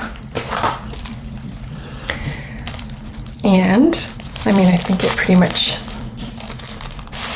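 Paper gift wrapping crinkling and rustling as the package is handled and opened, with short tearing sounds. A few short wordless vocal sounds come about halfway through.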